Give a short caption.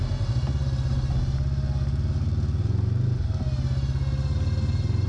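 Side-by-side UTV engine running close by.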